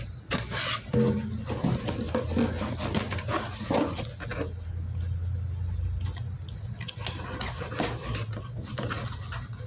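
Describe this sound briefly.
Hands rummaging in a cardboard box: scattered rustles, taps and scrapes of the cardboard and its contents, coming in uneven bursts.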